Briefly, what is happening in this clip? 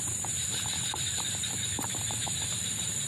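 Steady high-pitched drone of an insect chorus over a faint low rumble.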